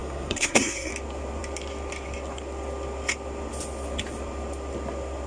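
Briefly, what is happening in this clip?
Plastic ring light and its cable being handled and set down on a table: scattered light clicks and knocks.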